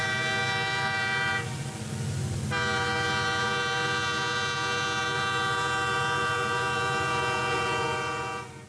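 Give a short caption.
Train whistle blowing two long, steady blasts over a low rumble of a moving train.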